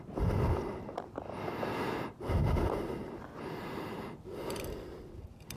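A rider breathing heavily near the microphone: two short, faint puffs of breath about two seconds apart, with a couple of light clicks between them.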